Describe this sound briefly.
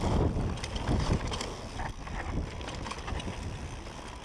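Wind rushing over the camera microphone on a Specialized Demo downhill mountain bike descending a dusty dirt trail, with its tyres running over loose dirt and a few knocks as the bike hits bumps.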